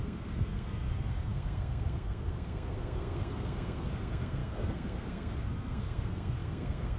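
Wind buffeting the microphone: a steady low rumble with a fainter hiss of sea behind it.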